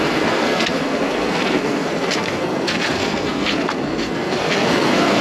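Steady rush of surf and wash on a rocky shoreline with wind on the microphone, with scattered sharp clicks and knocks throughout.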